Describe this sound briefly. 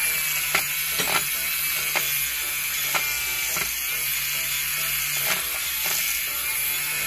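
Battery-powered mini handheld whisk (milk-frother type) whirring steadily in a small glass bowl, whipping the liquid into white foam. Occasional sharp ticks are heard over the whir.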